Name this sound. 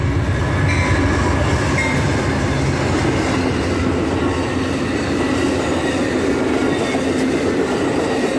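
passenger train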